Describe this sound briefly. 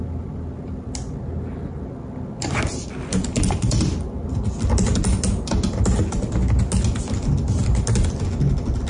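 Fingertips tapping on a smartphone's touchscreen, picked up close by the phone's own microphone.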